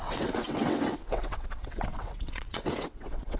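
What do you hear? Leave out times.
Close-miked slurping of hot and sour sweet-potato starch noodles out of broth.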